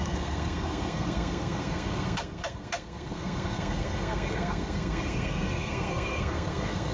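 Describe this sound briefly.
Flat metal spatula scraping and tapping on a large flat griddle (tawa) as a thick layer of pav bhaji is spread and worked.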